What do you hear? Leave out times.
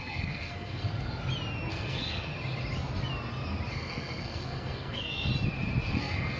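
Black kites calling overhead.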